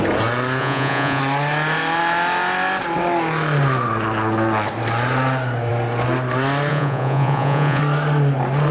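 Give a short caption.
Competition car's engine heard from inside the car, revving hard and changing gear over and over.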